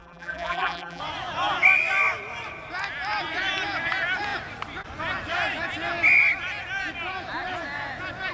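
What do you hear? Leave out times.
Several voices of players and onlookers shouting and calling over one another during rugby play.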